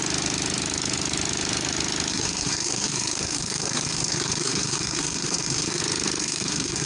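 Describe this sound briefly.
Diesel engine of an Escorts F15 pick-and-carry crane running steadily while it holds a suspended concrete chamber, with a constant hum and a high hiss over it.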